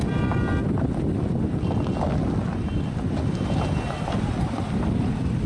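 Wind buffeting the microphone, a loud steady low rumble, with a brief high-pitched tone about half a second in.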